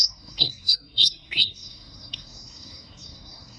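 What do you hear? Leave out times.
Caged pied fantail singing.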